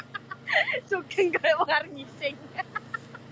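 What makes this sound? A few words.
voice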